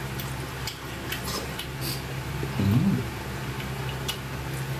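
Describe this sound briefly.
Wet eating sounds of two people eating saucy octopus adobo with their hands: chewing, lip-smacking and sucking sauce off fingers, many small clicking smacks, over a steady low hum.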